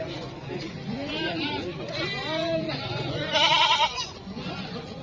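Goats bleating several times, each bleat quavering in pitch, the loudest about three and a half seconds in.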